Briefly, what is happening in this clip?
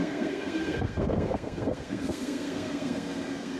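Sydney Trains double-deck electric train (sets C5 and C10) arriving at the platform.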